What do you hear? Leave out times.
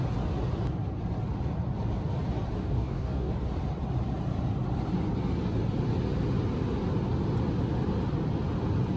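Steady in-cabin drone of a Chevrolet Spark's 1.4-litre four-cylinder engine with tyre and wind noise at highway speed.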